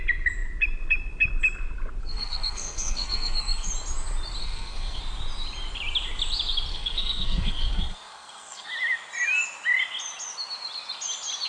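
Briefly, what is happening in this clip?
Songbirds chirping and singing, many short, overlapping calls and trills.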